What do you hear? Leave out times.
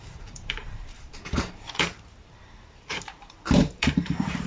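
Small clicks and rustles of paper and thread being handled on a cutting mat.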